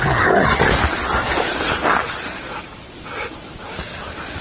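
Two Rottweilers scuffling and play-fighting in deep snow, a rough scratchy crunching and shuffling. It is loudest about half a second in and dies down after about two seconds.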